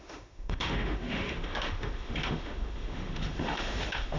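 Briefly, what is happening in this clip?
Kitchen handling noises: scattered knocks and clatters of cupboard doors and things being moved.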